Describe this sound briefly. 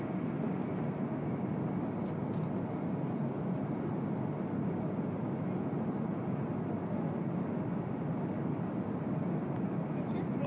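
Airliner cabin noise at cruising altitude: a steady, even rush that does not change.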